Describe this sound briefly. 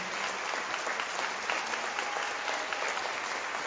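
A large audience applauding in a reverberant church after a piece ends.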